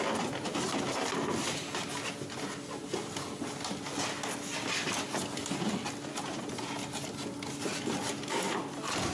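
Rubber ribbed serpentine belt rubbing and scraping against pulleys and engine parts as it is pulled out of the engine bay by hand, with scattered light knocks and a sharper, louder knock just before the end.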